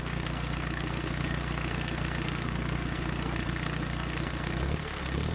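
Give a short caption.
Opel Astra 1.7 turbodiesel engine (an Isuzu-built unit with intercooler), out of the car, running at idle on a test run after a year in storage.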